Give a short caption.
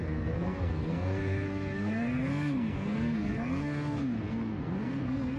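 Ski-Doo snocross snowmobile's two-stroke engine revving up and down over and over as the throttle is worked around the track.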